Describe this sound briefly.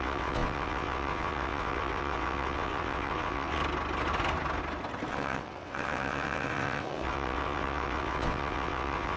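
Engine-like running of a miniature DIY tractor as it pulls a small harrow through sand.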